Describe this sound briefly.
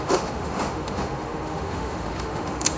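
Crunching bites and chewing of crisp, deep-fried rice-flour thattai crackers.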